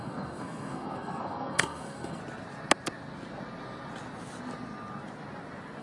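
Downtown street ambience: a steady hum of traffic, broken by a sharp click about one and a half seconds in and two more in quick succession about a second later.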